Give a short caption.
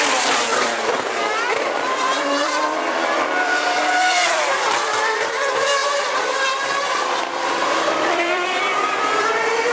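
Formula One cars' 2.4-litre V8 engines screaming past at high revs, one after another, the pitch of each rising and falling as it passes and changes gear.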